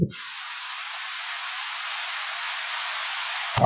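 A soft thump, then a steady high hiss from the meeting's audio feed that starts abruptly and cuts off abruptly near the end.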